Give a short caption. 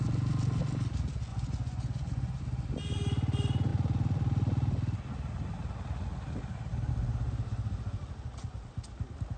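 Bajaj Pulsar N160 motorcycle's single-cylinder engine running under way, heard from the bike, its note rising and falling with the throttle over rushing wind.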